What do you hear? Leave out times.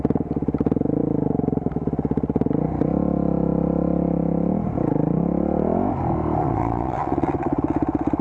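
Enduro motorcycle engine running.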